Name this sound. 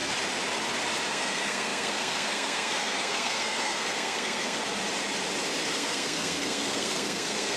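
freight train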